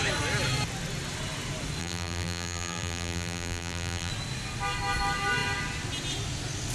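Busy market-street ambience: a steady rumble of traffic and a crowd's voices, with a vehicle horn sounding for just over a second about four and a half seconds in.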